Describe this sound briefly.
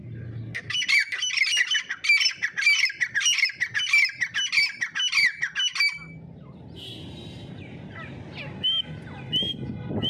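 Captive francolins (teetar) calling.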